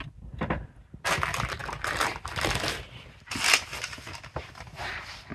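A cat shifting around inside a fabric tote bag, the bag rustling and crinkling in an irregular run of scrapes that starts about a second in and is loudest a little past the middle.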